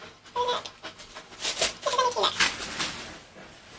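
White tissue paper rustling as a parcel of clothes is unwrapped, with a few brief, quiet vocal sounds in between.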